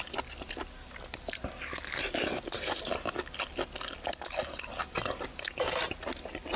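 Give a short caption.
Close-up chewing and mouth sounds of a person eating cooked fish, a steady run of many small clicks and smacks.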